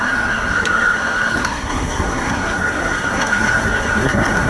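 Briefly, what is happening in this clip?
Steady high whine of an RC model boat's electric motor, heard from on board the boat.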